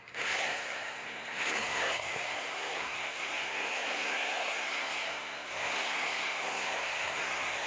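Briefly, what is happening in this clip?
Corded electric drill boring holes into a plastered masonry wall at floor level. It runs in long stretches, with a few short pauses where the motor slows and spins back up as the bit is moved to the next hole.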